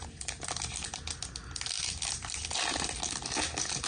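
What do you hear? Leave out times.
Foil wrapper of a Topps 2022 Series 2 hobby baseball card pack crinkling and tearing as it is pulled open by hand.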